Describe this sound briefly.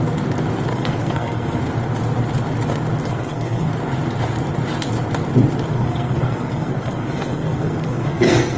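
Food frying in a pan, a steady soft sizzle with scattered small pops and crackles.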